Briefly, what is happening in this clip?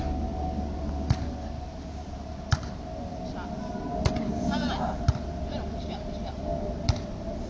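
A beach volleyball struck by players' hands and forearms during a rally.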